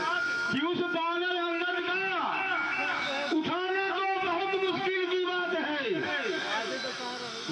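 A man's voice delivering stage lines in a drawn-out, sung manner, with long held notes that glide up and down.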